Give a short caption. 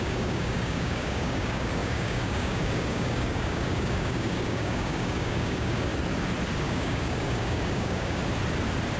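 Cirrus SR22 single-engine propeller plane in cruise flight: a steady, loud rush of airflow over the engine's low drone.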